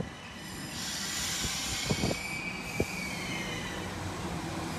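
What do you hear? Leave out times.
Iarnród Éireann 22000 Class InterCity diesel railcar pulling slowly into the station.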